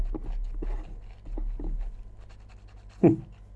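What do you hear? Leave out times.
A stemmed whisky tasting glass set down on a table with a knock and some handling noise.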